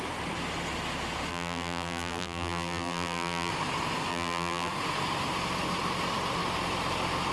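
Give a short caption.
Isuzu truck's diesel engine running as the loaded truck pulls through the creek and away over gravel.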